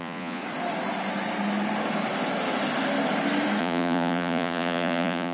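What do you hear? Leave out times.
Front-loading garbage truck's engine running at raised revs to power its lift arms, with a strong hiss over it.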